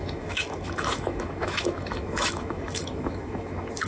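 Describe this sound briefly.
Close-up eating sounds of a person chewing sautéed string beans with sardines and rice: soft wet mouth clicks and smacks at an irregular pace.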